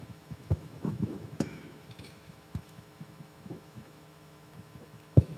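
Mostly quiet room with a few scattered soft thumps and knocks as people move about on the platform and take their places at the microphones, with one sharper knock just before the end.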